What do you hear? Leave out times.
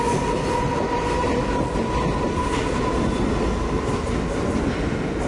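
Passenger express coaches rolling past at close range, wheels rumbling steadily on the rails.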